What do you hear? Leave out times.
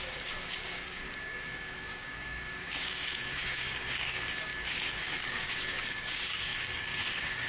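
Clear plastic wrapping around a small computer speaker crinkling and crackling as it is handled and unwrapped.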